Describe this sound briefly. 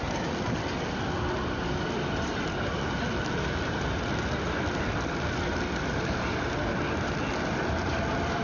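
Steady city street ambience: a low, even rumble of distant traffic with a faint hum over it.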